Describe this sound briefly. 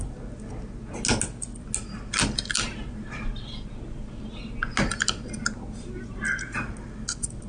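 A needle picking and scraping at a brittle dalgona sugar candy: irregular sharp clicks and ticks, sometimes in quick clusters, with quiet gaps between.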